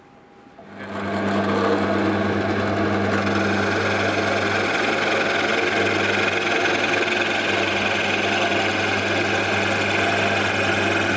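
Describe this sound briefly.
A few light clicks from the chuck.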